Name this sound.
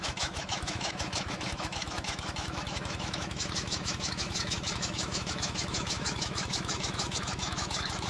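chaff cutter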